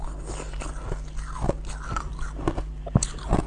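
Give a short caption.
Close-up crunching of packed, snow-like ice being bitten and chewed, a continuous run of small irregular crackles. A steady low hum sits underneath.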